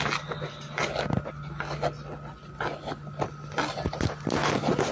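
A spoon scraping and tapping against a plastic sieve as blended smoothie pulp is pressed through, faint scratchy ticks with a few sharper clicks about four seconds in, over a low steady hum.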